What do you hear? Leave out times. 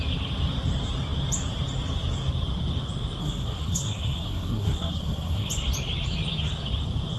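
Night-time insect chorus: a steady high trill.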